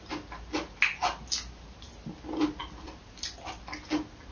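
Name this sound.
chewing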